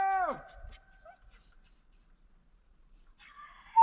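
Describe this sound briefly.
A dog whining and howling in a series of calls.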